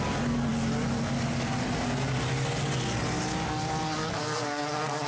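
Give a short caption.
Several old six-cylinder jalopy race cars running hard together on a dirt oval, their engines at high revs, the overlapping engine notes rising and falling as the cars go by.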